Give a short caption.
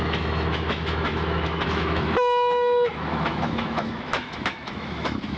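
Vintage diesel rail motor approaching, its engine drone growing steadily louder.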